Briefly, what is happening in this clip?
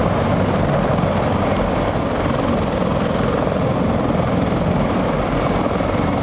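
Sikorsky CH-53 heavy-lift helicopter running close by as it sets down and sits on the grass with its rotors turning.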